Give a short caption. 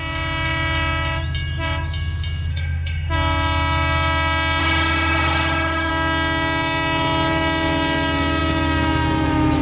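Train horn: two short blasts.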